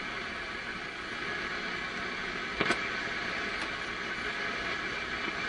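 PYE 39HC valve shortwave receiver hissing with band noise through its loudspeaker while being tuned for a station. There is a sharp crackle of static about three seconds in and a fainter one just after.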